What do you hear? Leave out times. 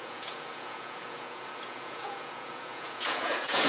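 Arc welding on a steel bracket clamped in a vise: three runs of steady hiss.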